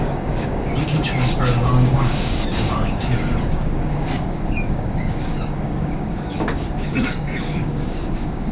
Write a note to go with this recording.
from Qufu Road station to Dashijie station, Binaural recording, Zoom H6+ Soundman OKM II